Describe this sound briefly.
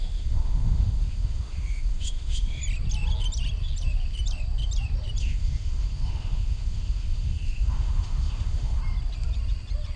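A young Asian elephant kicking and dragging a cracked shell of a hard ball across dry dirt, giving a few knocks and scrapes, over a steady low rumble. Birds chirp and a steady high-pitched whine runs throughout.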